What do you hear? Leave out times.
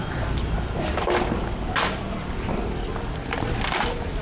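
About a dozen short, sharp knocks and clicks at irregular intervals.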